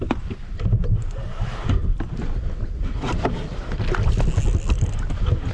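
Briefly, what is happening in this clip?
Gusty wind buffeting the microphone as a heavy, unsteady low rumble, with scattered knocks and clatter from handling the camera aboard a small fishing boat.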